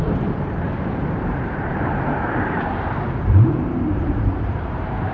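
Steady rushing noise of wind on the microphone and road noise while riding a mountain bike, with one short, loud low thump about three seconds in.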